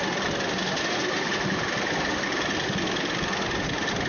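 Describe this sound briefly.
Miniature steam railway train running along the track, heard from a passenger car.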